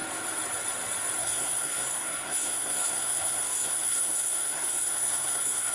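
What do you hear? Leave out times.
Metal lathe turning a brass bar while a parting-off tool with a 2 mm carbide insert cuts a groove into it: the machine's steady running with a high, ringing cutting tone.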